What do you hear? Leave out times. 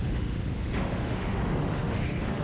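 Dirt motorcycle riding along a rough dirt track: the engine runs steadily under wind buffeting on the helmet-mounted camera's microphone, with a heavy continuous rumble.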